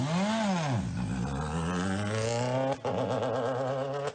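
Toyota Yaris WRC rally car's turbocharged 1.6-litre four-cylinder engine revving up and down twice, then climbing in revs as the car pulls away. A sudden break about two and a half seconds in, after which the engine holds a steadier, wavering note.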